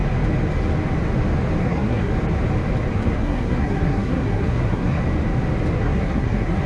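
Steady rumble and rush of airflow and engine noise inside an Embraer 175 flight deck during descent on approach, with a faint steady high tone.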